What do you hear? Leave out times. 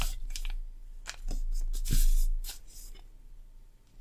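A sheet of squared paper being folded and creased by hand into a paper airplane: crackling rustles and scrapes of fingers pressing along the folds, in irregular bursts with short pauses.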